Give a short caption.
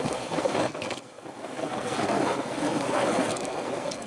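Wind rushing over a bicycle-mounted camera's microphone as a road bike rides along at speed: an unsteady noise that rises and falls.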